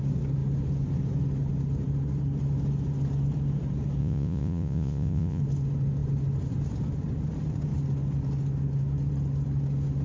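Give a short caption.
A car driving along, heard from inside the cabin: its engine and tyres run steadily with a constant low hum.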